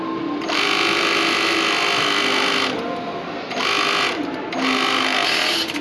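ViBeMac V364.1 flat-bed chainstitch sewing unit stitching denim, running in three bursts. A long run starts under a second in, followed by two shorter ones, with brief stops between them while the fabric is repositioned.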